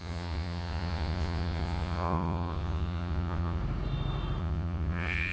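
Sport motorcycle engine running steadily under wind and road noise, with freeway traffic going past.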